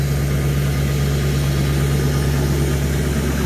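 LBZ Duramax 6.6 L V8 turbo-diesel idling steadily after a cold start at −18°F, now running smoothly.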